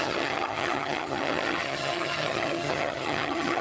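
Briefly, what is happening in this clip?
Electric SAB Goblin 700 RC helicopter flying aerobatics: the rotor blades chop the air while the motor and gear whine rises and dips in pitch as the manoeuvres load the rotor.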